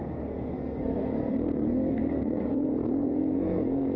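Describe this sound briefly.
Enduro dirt motorcycle engine heard from on board, revving and shifting as it rides a gravel track, its pitch stepping up and down.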